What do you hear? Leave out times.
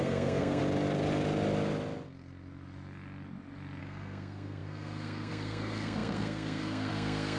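Tillotson 212 single-cylinder kart engine with a Stage 1 kit running hard at high revs, its pitch wavering as the kart laps the track.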